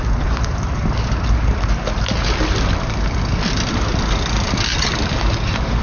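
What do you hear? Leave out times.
Outdoor ambience: a steady low rumble with an even hiss, broken by a few faint clicks.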